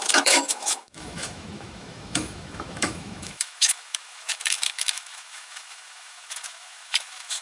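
Sparse light clicks and taps of small objects being handled, irregular and spread through the stretch, with quieter gaps between them.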